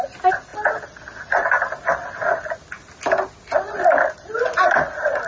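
A Play-Doh toy set being unpacked from its cardboard box: irregular rustling of cardboard and packaging, with light knocks of plastic pieces.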